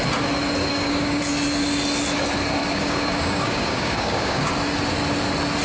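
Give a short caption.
SHCNC-110B CNC circular saw blade sharpening machine running.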